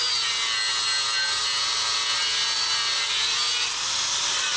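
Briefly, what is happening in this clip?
Angle grinder with a flap disc grinding a metal sheet: a steady, high-pitched hiss of the abrasive on the metal over the motor's whine.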